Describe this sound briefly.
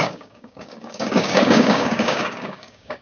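Plastic Beyblade tops and parts clattering together as a hand rummages through a cardboard box of them, in four bursts of rattling, the last one the loudest.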